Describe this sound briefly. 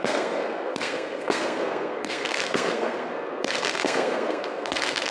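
Klasek 'Válka Světů' 90-shot firework cake firing. A few sharp reports open it.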